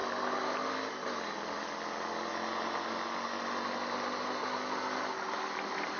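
Nevada 250 cruiser motorcycle's engine pulling steadily up a hill, held in a high gear without downshifting, over a steady rush of wind and road noise. Its pitch dips slightly about half a second in, then holds.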